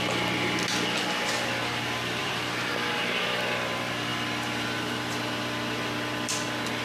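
Steady low hum of running aquarium equipment, with a few sharp clicks about half a second to a second in and one more near the end.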